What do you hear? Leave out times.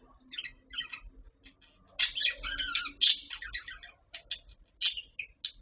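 Budgerigars chattering.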